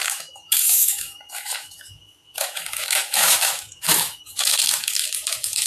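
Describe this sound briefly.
Clear plastic wrapping crinkling and rustling as jewellery pieces in their packets are handled, in irregular bursts with short pauses between.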